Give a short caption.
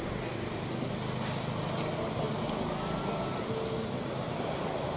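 Steady hum of vehicle engine and traffic noise, continuous and without distinct events.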